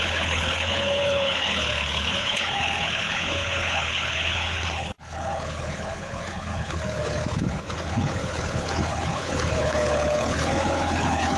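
Massey Ferguson 385 tractor's diesel engine running steadily under load, pulling a spring-tine cultivator through the soil, with a wavering higher tone over the low hum. The sound drops out for an instant about four and a half seconds in, and a few knocks come a little past the middle.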